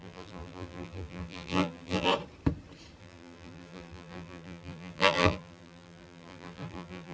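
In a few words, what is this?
bread knife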